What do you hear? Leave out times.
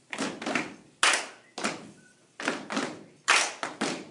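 A group of children performing a body-percussion routine together.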